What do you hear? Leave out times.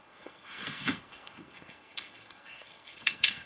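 A handful of irregular sharp clicks and knocks with a few soft thuds.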